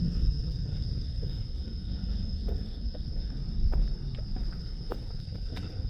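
Night insects keep up a steady, continuous high-pitched trill. Underneath is a low rumble with scattered light clicks, and a bump about three and a half seconds in.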